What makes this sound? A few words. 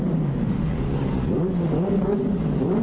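motorcycle engine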